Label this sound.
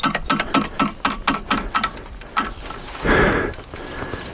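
motorcycle handling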